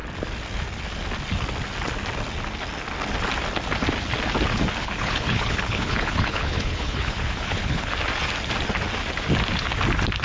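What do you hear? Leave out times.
Mountain-bike descent heard from a rider-mounted action camera: wind buffeting the microphone over the rumble of knobbly tyres on dirt and loose rock, with frequent small knocks and rattles from the bike over bumps.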